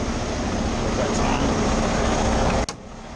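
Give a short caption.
Semi-truck diesel engine idling steadily.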